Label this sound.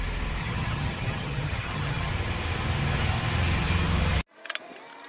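rumble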